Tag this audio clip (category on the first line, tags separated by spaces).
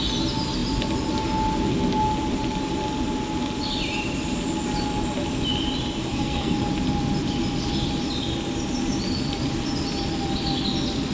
Soundscapes > Nature
modified-soundscape nature alice-holt-forest Dendrophone data-to-sound field-recording soundscape weather-data artistic-intervention natural-soundscape sound-installation raspberry-pi phenological-recording